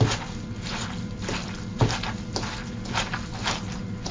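Hands kneading and tossing julienned daikon radish with chili-flake seasoning in a bowl: a run of short, irregular mixing strokes, about two a second.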